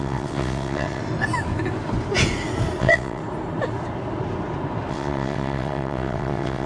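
Steady tyre and wind noise inside a moving car's cabin, with a short sharp sound about two and a half seconds in.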